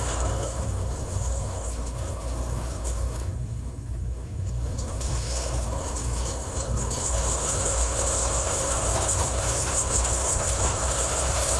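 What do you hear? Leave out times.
Playmobil 3958 toy train running around a circular track.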